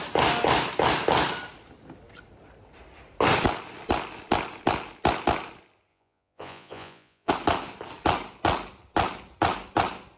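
Pistol shots fired in rapid strings of several shots each, about three a second, with short pauses between the strings, each shot ringing out briefly after the crack.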